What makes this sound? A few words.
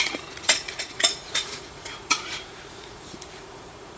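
cookware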